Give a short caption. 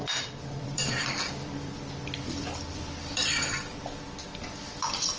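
Metal fork clinking and scraping against a ceramic plate while picking up pasta: a dozen or so sharp clinks at irregular intervals.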